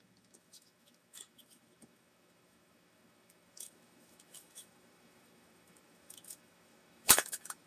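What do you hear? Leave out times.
Sparse clicks and taps of hard plastic toy figures and plastic eggs being handled and set down on a tabletop.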